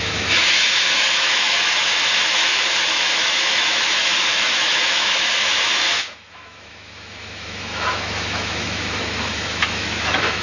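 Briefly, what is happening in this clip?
Ivatt 2-6-2T tank steam locomotive.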